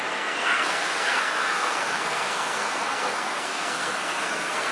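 Steady street traffic noise from a busy city road.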